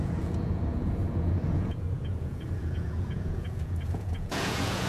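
Low steady rumble of a taxi's cabin while driving, with a turn signal ticking about three times a second from about two seconds in. Near the end it cuts abruptly to a steady hiss.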